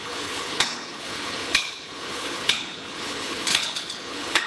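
Sledgehammer blows on a steel drift being driven through the hardy hole of a striking anvil: six strikes about a second apart, each with a brief metallic ring.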